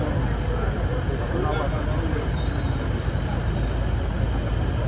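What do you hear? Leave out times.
Outdoor crowd chatter over a steady low rumble.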